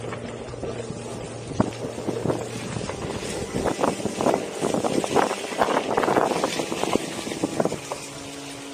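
Wind buffeting the microphone and a Onewheel's fat tyre rolling fast over a gravel and leaf-covered forest trail, with a dense run of crackles and knocks in the middle. A steady hum comes in near the end.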